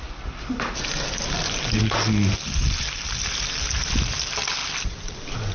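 Small cubes of food sizzling as they fry in a metal pan. The sizzle sets in suddenly about half a second in and stops about a second before the end, with a few light clicks through it.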